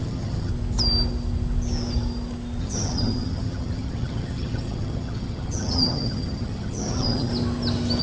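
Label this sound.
goose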